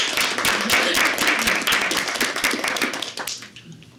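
A small audience clapping, a dense patter of hand claps that thins and dies away near the end.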